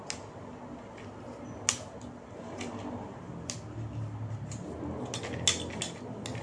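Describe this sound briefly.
Tripod being adjusted by hand.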